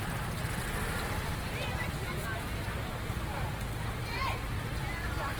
淡水清水巖, New Taipei City - Walking in the area of the temple
Walking through the traditional market, Walking in the temple, traffic sound
Tamsui District, New Taipei City, Taiwan, 16 April 2017, 09:27